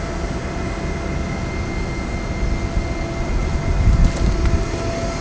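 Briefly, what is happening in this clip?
Cummins M11 inline-six turbo diesel idling steadily, with a steady whine over its low rumble.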